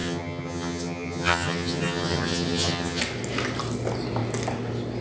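Close-up wet eating sounds: fingers squishing sauce-soaked rice and canned sardines, and a mouth chewing and smacking, in many short scattered clicks. A steady low hum runs underneath.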